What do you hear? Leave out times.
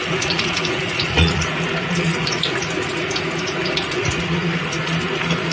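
Fish pieces frying in hot oil in a karahi.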